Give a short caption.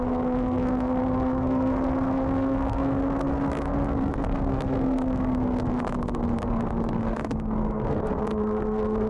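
Benelli 600i's inline-four engine through an aftermarket IXIL exhaust, cruising on light throttle.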